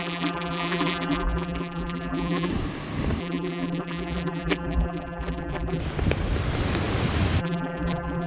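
Small waves breaking and washing up a sandy beach, with wind rumbling on the microphone. The surf hiss swells briefly about half a second in.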